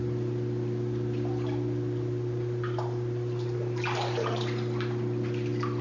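Pool water sloshing and splashing as a dog in a life jacket paddles while being held, with the loudest splashes a little after the middle, over a steady low hum.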